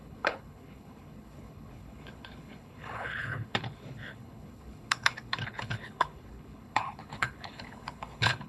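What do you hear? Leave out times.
Hollow plastic toy cookware and toy food being handled: scattered clicks, taps and knocks of a plastic pot, lid, plate and bowl.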